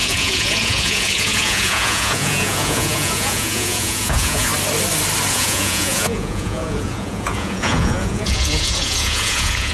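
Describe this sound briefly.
Butter sizzling and bubbling in a metal pan while a spoon stirs it, a steady hiss that changes in strength from one cut to the next.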